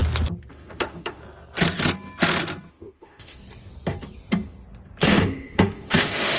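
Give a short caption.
Milwaukee cordless drill-driver backing out the screws that hold old zinc anodes on a boat.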